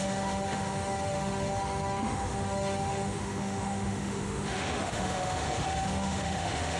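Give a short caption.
Steady hum and hiss of a busy street-food kitchen, with scattered sharp knocks of a metal utensil against a large cooking pot.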